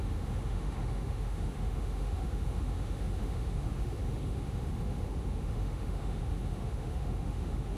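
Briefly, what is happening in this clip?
Steady in-cab drone of a Freightliner Cascadia semi truck cruising at highway speed: engine and tyre-on-road noise, heavy in the low end, with no changes in pace.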